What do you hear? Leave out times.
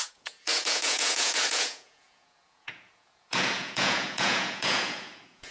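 Hammer striking a steel pin punch to drive the old rear crankshaft seal out of the BMW M20B25's aluminium seal housing. It comes as two quick runs of rapid metallic taps.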